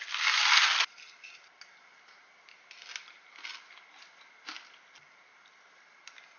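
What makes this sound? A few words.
snack pouch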